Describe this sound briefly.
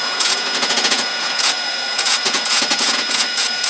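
Electric welding arc on thin sheet steel: short, irregular crackles and pops as tack and stitch welds are struck along a seam, with a few longer crackling runs. A faint steady high whine runs underneath.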